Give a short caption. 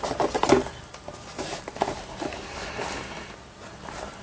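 Cardboard box of a Samsung Galaxy Tab A tablet being opened by hand, with irregular light taps and scrapes of cardboard.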